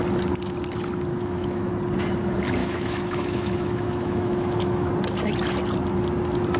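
An engine running steadily, a constant hum with a higher tone above a lower drone, with a few faint clicks over it.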